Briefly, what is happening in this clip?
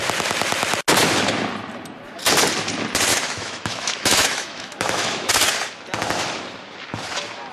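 Gunfire on a firing line from several guns, among them an AK-pattern rifle.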